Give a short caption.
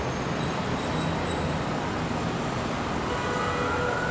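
City street traffic noise, steady throughout.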